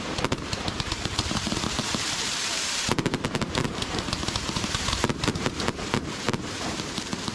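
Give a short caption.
Fireworks display: a dense, fast run of bangs and crackles from aerial shells bursting overhead, with loud peaks over and over.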